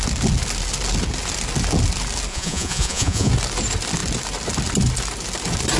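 Rain falling on a car, heard from inside the cabin, over a steady low rumble, with a soft regular beat a little faster than once a second and a couple of sharp clicks about four and a half and five and a half seconds in.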